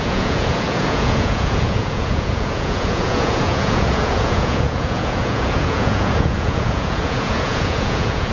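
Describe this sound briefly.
Ocean surf breaking and washing over rocks and sand, swelling and easing as the waves come in, with wind rumbling on the microphone.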